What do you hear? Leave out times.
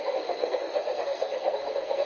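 Model railway locomotive's small electric motor whirring steadily as it runs a train along the track, with a fast flutter of wheels and gears.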